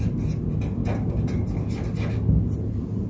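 Pen writing on paper: a run of faint, short scratching strokes as a word is written out by hand.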